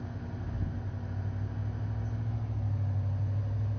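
Steady low mechanical hum, like a room air conditioner or fan, growing a little louder over the first second or two.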